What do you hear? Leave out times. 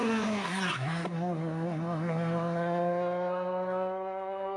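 Rally car engine at high revs, climbing in pitch as it accelerates and dropping sharply at gear changes. The note breaks off abruptly a couple of times.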